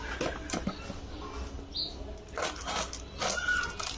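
Small cardboard parcel being handled and its packing tape cut with a snap-off box cutter: irregular rustles, scrapes and light taps, busier in the second half.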